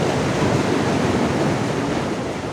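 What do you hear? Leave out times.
A sea wave surging in against the rocks.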